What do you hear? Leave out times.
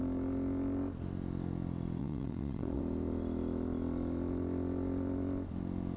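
KTM RC 390's single-cylinder engine through a full Akrapovic exhaust system, ridden on the road.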